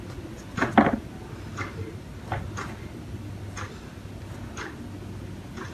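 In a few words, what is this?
spoon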